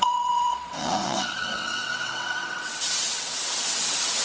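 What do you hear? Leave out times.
Race-style start-light countdown beeps: two low beeps.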